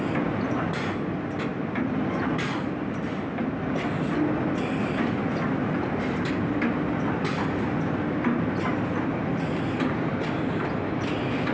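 Cement bag-packing machinery running: a loud, steady mechanical din with a low hum and frequent, irregular sharp clacks and knocks.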